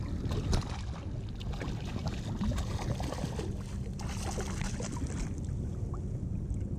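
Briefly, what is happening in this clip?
Hooked spotted seatrout thrashing and splashing at the water's surface on the line.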